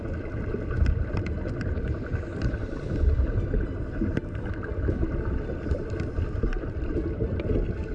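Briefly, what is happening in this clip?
Muffled underwater sound picked up by a camera in a waterproof housing: uneven low rumbling of moving water, with scattered clicks and a faint steady hum.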